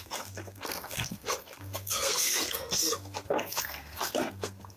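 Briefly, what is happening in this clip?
Close-miked chewing and crunching of food in irregular, rapid bites.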